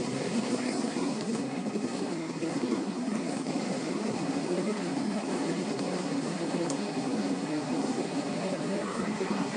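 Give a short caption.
Steady cabin noise of a jet airliner in its climb: the engines and rushing air make an even low rush that never lets up.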